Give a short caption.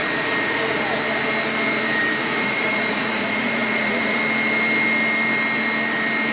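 Electric motors of Xylem centrifugal pump sets running steadily: a continuous machine hum with a steady low tone and a high whine.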